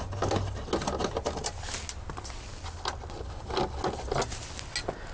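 Scattered light clicks and small rattles of hands working at a truck's glove box, with small screws coming out of the dash and the glove box liner being handled, over a low steady hum.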